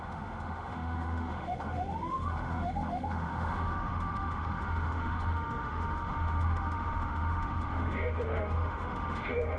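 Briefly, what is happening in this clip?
Police patrol vehicle's siren heard from inside the cab on an emergency run. It gives a fast warbling yelp for most of the time.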